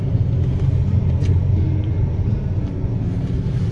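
Steady low rumble of a car's engine and tyres heard from inside the cabin while riding in traffic, with a brief low thump near the end.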